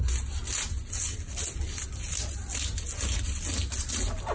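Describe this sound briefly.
Kitchen knife scraping the scales off a sea mullet in a rapid, irregular run of short rasping strokes against the skin.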